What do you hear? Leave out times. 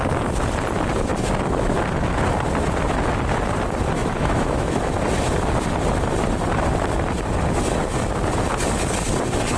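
Steady rushing wind buffeting the microphone over the running noise of a moving passenger train.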